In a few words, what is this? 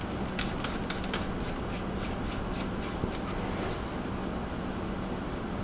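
vape tank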